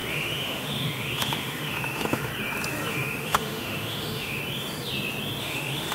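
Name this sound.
animal call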